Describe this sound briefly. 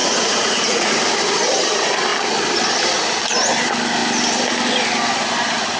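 Outdoor ambience.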